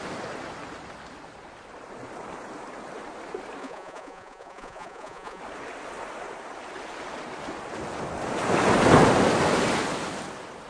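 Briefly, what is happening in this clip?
Ocean waves breaking and washing on a shore, a steady rush that swells and fades, with three louder waves.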